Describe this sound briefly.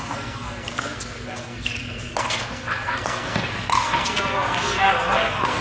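Pickleball paddles hitting a plastic ball during a rally.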